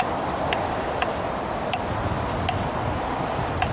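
Six short, sharp clicks at irregular intervals, about one every half second to second, over a steady hiss.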